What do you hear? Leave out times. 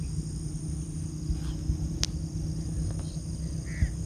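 Insects chirring in a steady high drone over a low rumble.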